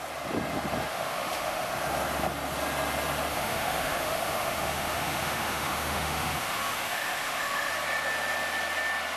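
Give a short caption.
Caterpillar C7 diesel engine of a Chevy C7500 water truck running steadily.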